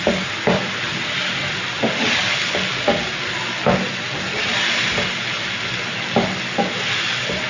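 Bitter gourd strips, tomatoes and chillies sizzling in a nonstick frying pan after a little water has been added, stirred with a wooden spatula that knocks against the pan at irregular moments.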